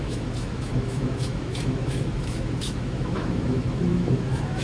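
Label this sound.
comb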